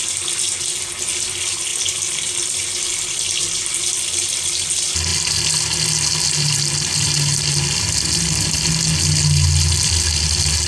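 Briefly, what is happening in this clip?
Water from a tap pouring into a sink and down the drain, a steady rush.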